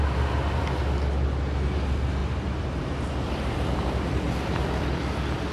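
Wind buffeting the microphone: a steady low rumble under an even rushing noise.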